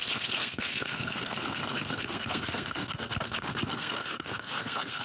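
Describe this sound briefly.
Fast, continuous scratching and rubbing on a cardboard tube close to the microphone: a dense, steady crackle of fine scrapes.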